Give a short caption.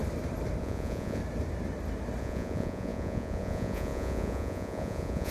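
Steady low rumble of a wooden passenger boat under way through rough, choppy lake water, with wind buffeting the microphone. A few faint sharp ticks stand out now and then.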